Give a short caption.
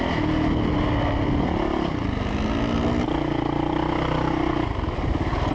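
Dirt bike engine heard close up from on board while trail riding, engine speed rising and falling over and over as the throttle is opened and closed.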